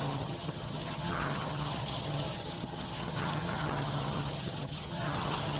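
Mitsubishi petrol brush cutter with a nylon string line running at high revs while cutting grass, its buzz swelling and easing roughly every two seconds as the line sweeps through the grass.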